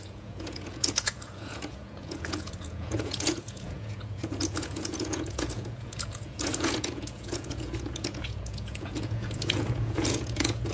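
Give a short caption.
Slate pencils clicking and clattering against one another in irregular taps as a hand rummages through a cardboard box full of them.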